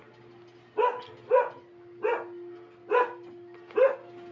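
A dog barking repeatedly, about seven short barks at an even pace, roughly one a second.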